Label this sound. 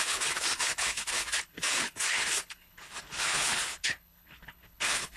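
Lego bricks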